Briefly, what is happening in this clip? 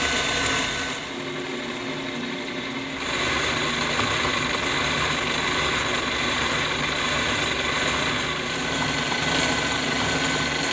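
Brown & Sharpe No. 2 horizontal milling machine taking a 1/8-inch-deep cut with an arbor-mounted milling cutter: a steady machining whine over a fast rhythmic thrum from the cutter's teeth.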